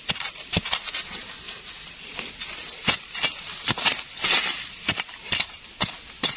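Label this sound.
digging tool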